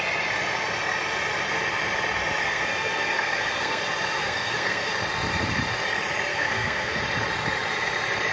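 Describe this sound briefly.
Steady mechanical running noise, like a motor or machine running continuously.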